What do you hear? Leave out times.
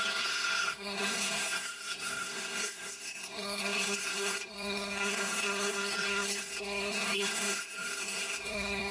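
Lathe running with a carbide insert tool cutting a spinning epoxy-resin blank set with ammunition casings: a steady hissing scrape as resin shavings peel off, over the motor's even whine.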